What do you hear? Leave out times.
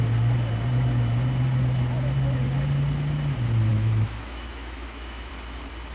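A vehicle engine droning steadily in a flash flood, edging slightly higher in pitch.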